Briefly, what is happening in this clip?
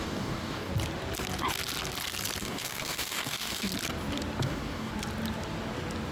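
Paper burger wrapper crinkling as it is handled and peeled back from the burger.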